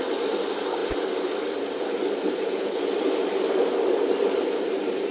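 Steady rushing of ocean surf washing against coastal rocks, with no distinct events.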